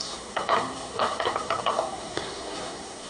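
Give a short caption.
Close-miked eating of sauce-soaked lobster meat.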